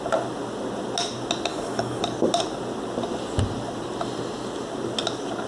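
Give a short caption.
Irregular small clicks, taps and scrapes of 35 mm film, the metal take-up spool and the Zorki 1 rangefinder's body being handled as the film is threaded onto the spool and slid into the camera. A steady low hiss runs underneath.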